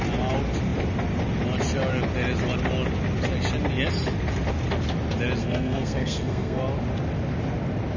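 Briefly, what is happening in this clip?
Long metro escalator running with a steady low rumble from its machinery, heard from the moving steps.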